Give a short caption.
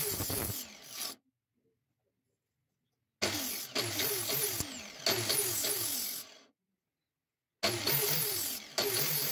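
Angle grinder running while a steel cleaver blade is ground against its disc, its pitch repeatedly sinking.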